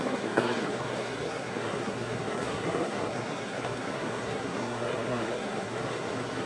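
The walk-in freezer's five-fan ceiling evaporator unit is running with a steady whir of air and a low motor hum. Under the fan delay, its fans only run once the coil has gone cold. There is a single click about half a second in.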